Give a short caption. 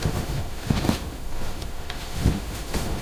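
Clothes hangers clicking and knocking along a wardrobe rail as garments are pushed aside, with fabric rustling.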